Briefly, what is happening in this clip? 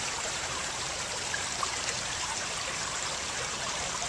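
Shallow creek running over rocks and pebbles: a steady trickling of flowing water.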